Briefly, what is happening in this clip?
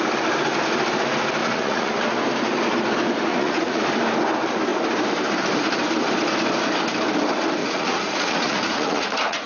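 Roll-forming machine running as it forms galvanized steel sheet into a curved, crimped arch panel for a frameless hangar.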